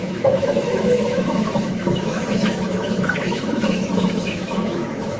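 Tap water running steadily into a sink.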